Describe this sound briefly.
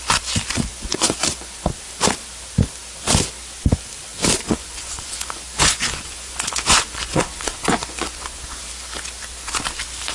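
Hands squishing, poking and stretching a soft butter slime made with clay.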